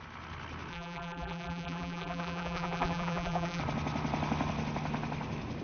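Helicopter rotor chopping in quick, even beats over a steady engine whine, growing louder towards the middle and easing off near the end.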